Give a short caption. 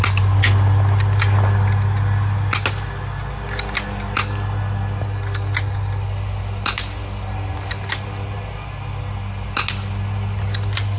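Colt 1908 Vest Pocket airsoft pistol firing.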